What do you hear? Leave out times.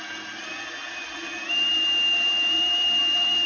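Cordless drill boring a quarter-inch hole through the steel shell of a wood stove.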